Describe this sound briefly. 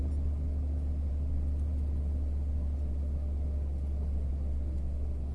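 Truck engine and road noise heard inside the cab while cruising along the highway: a loud, steady low drone.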